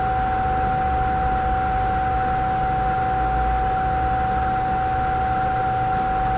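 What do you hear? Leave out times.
Steady background noise: a constant high-pitched whine over hiss and a low hum, with nothing starting or stopping.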